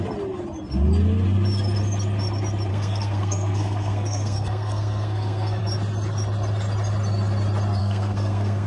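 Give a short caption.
Heavy diesel engines of a tipping dump truck and a Komatsu D53P crawler bulldozer running steadily in a low drone.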